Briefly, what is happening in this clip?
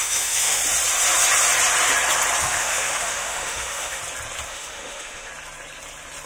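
Coconut milk poured from a carton into a hot wok, hissing and sizzling loudly as it hits the pan.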